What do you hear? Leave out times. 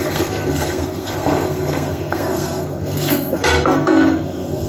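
A wooden-handled stirrer scraping and knocking against a steel kadai while rice flour is stirred into thick jaggery syrup for athirasam dough, with a few sharp clinks.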